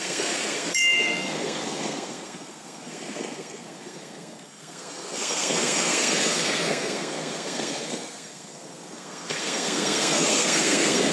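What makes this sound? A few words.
ocean waves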